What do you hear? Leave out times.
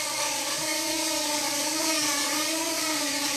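Small multirotor drone's motors and propellers whining, the pitch wavering slightly as it is flown.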